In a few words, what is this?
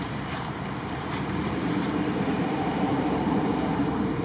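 traffic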